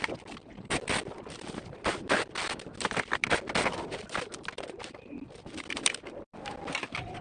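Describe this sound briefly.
Crackling and snapping of leafy branches being handled.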